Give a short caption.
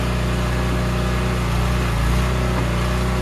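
Garden tractor engine running steadily while the tractor drives and works its front loader. The note dips and swells slightly now and then as the load changes.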